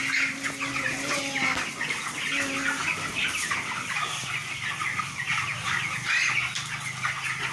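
A large flock of young broiler chickens, about three weeks old, calling in a shed: many short overlapping calls, with a faint steady low hum underneath.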